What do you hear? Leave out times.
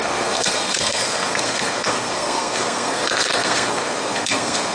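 Die-cast metal toy cars handled and set down on a hard glossy tabletop.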